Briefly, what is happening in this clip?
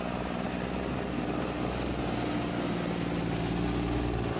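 Cummins M11 inline-six turbo diesel of an International 8100 truck running steadily, its engine speed rising and falling slowly.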